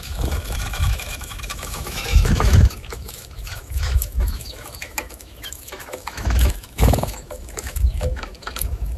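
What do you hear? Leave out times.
Blue jays and a red-headed woodpecker feeding at a platform feeder: irregular soft taps and knocks of beaks pecking at seed and birds hopping and landing on the tray.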